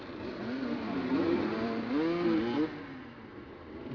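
Several motoball motorcycles revving up and down at close quarters, their engine notes rising and falling over one another. The notes are loudest in the middle and ease off in the last second.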